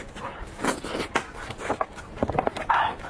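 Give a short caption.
Close-miked eating of a braised sheep's head: wet chewing and lip smacking, with meat and bone being pulled apart by gloved hands, an irregular run of short clicks and squelches.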